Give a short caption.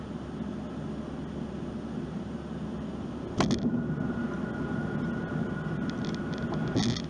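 Steady road and engine noise inside a moving car's cabin.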